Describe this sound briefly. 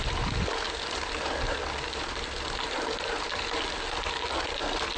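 Gravel bike tyres rolling over a gravel track, a steady crunching hiss with many small clicks and rattles from the bike.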